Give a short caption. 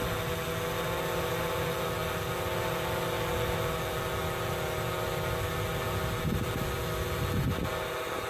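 DJI Mavic Pro quadcopter hovering on 8331 low-noise propellers.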